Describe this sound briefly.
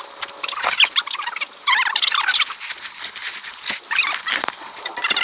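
Dry fallen leaves crunching and crackling in irregular bursts, with sharp snaps, as someone climbs and scrambles over a leaf-covered slope.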